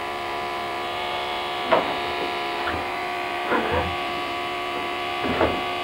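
Cordless electric hair trimmer running with a steady hum as it is drawn over an eyebrow, with a few short, slightly louder scratches where the blade meets the hair.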